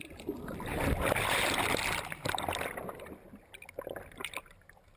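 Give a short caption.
Shallow-water surge over a rocky reef heard underwater.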